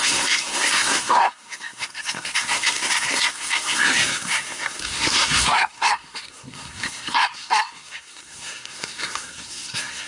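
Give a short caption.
Miniature Pinscher puppies playing in long grass.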